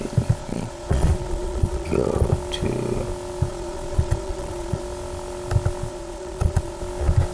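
Steady electrical hum from a computer microphone setup, with several faint steady tones. Under it are irregular soft low thumps and a few faint clicks, from handling and mouse use near the microphone.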